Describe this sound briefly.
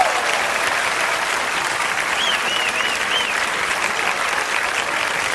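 Large crowd applauding steadily.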